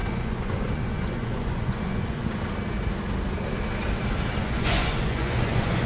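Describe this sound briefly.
Heavy truck engine running with a steady low rumble, broken by several sharp clicks or knocks and a few short bursts of air hiss.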